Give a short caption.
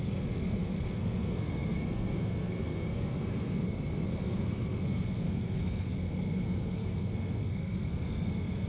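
A high-wing seaplane's engine and propeller running steadily in level flight, a loud, unchanging drone.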